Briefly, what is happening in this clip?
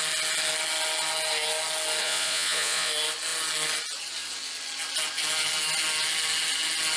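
A Bosch Universal Brush cordless power scrubber runs with its spinning scouring pad pressed on a soap holder: a steady motor whine under a scrubbing hiss.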